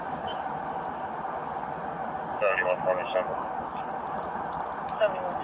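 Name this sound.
voice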